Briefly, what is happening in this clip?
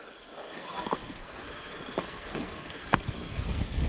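Specialized Turbo Levo electric mountain bike riding down a dirt forest trail: tyres rolling over dirt, roots and twigs, with the bike rattling and short knocks as it hits bumps.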